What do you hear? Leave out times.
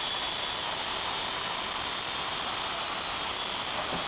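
Older Canadian Tire Mastercraft 10-amp electric chainsaw cutting through a firewood log: a loud, steady, high motor whine whose pitch sags briefly a few times as the chain loads up in the wood.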